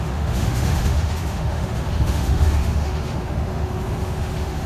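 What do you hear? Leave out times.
Scania L94UB bus's rear-mounted 9-litre five-cylinder diesel and drivetrain, heard from inside the saloon as the bus drives along.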